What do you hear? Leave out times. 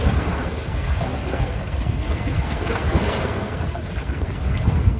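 Wind buffeting the microphone over the wash of water: a steady, uneven rumble with no distinct pitch.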